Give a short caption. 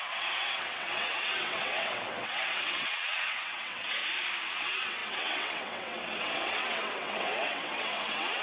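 Several classic Yamaha two-stroke Grand Prix racing motorcycles running together, their throttles blipped over and over so that the engine notes rise and fall in quick overlapping swells.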